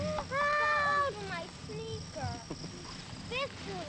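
Children's voices calling out and chattering, with one long high call about half a second in, over a low steady hum.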